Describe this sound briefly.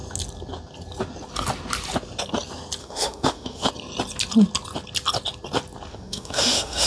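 Mouth sounds of a person eating rice-noodle soup with fresh lettuce.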